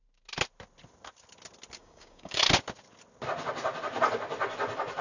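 A handsaw cutting the oversized wooden runner off flush with the edge of a plywood sled base, in a steady run of quick back-and-forth strokes that starts a little past halfway. Before it come a few knocks and a short loud burst of noise about two and a half seconds in.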